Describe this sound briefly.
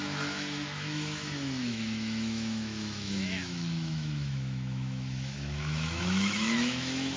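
A Holden Commodore sedan's engine is held at steady high revs during a smoky tyre-spinning burnout.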